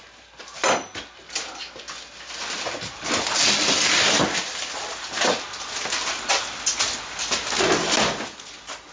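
Frozen ducks and geese being handled at an open chest freezer: scattered knocks and clunks, with a longer rustling stretch about three and a half seconds in.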